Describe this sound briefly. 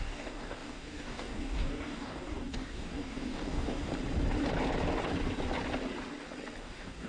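Mountain bike riding down a dirt trail: tyre noise and the rattle of the bike, with a low rumble that swells and fades several times.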